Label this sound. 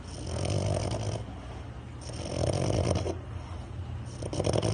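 dog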